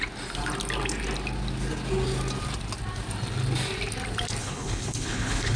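Water splashing and dripping as thinly shaved potato slices are scooped out of a basin of rinsing water into a basket, with scattered small splashes and drips.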